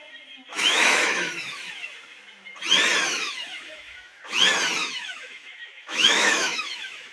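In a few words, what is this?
drill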